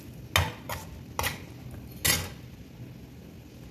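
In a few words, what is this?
spoon and pan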